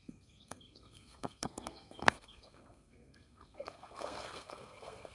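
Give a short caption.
Water sloshing and splashing as Banni water buffaloes shift about in a muddy wallow, with small birds chirping.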